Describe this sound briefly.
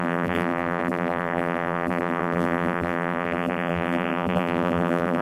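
Paramotor trike engine and propeller droning steadily in cruise flight. The sound is picked up through a Bluetooth helmet-headset microphone, so it is muffled and thin, with no highs.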